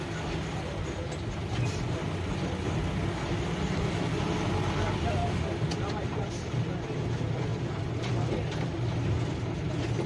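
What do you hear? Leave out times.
A bus or minibus engine running steadily at low speed, heard from inside the cab, with street voices and traffic around it.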